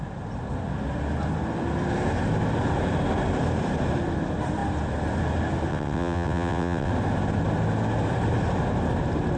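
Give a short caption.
2006 Hyundai Aero City 540 city bus engine running loud, its pitch rising and falling several times as it pulls, with a few short sharp noises along the way.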